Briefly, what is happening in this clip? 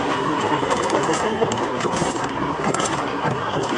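R62A subway train running on elevated track: a steady rumble of wheels on rail, with scattered clicks over the rail joints.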